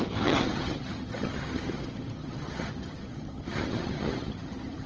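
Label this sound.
wind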